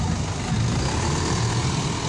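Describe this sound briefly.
Rental box truck driving past close by, its engine running with a low drone.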